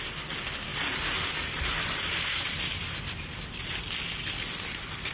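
Charcoal briquettes burning with open flames in a kettle grill: a steady hiss with faint crackles, swelling a little twice.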